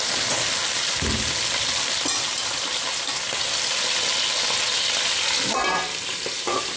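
Eel and greens sizzling steadily in oil in an aluminium wok. About five and a half seconds in, the metal lid is set down on the wok with a clank, and the sizzle then cuts off suddenly.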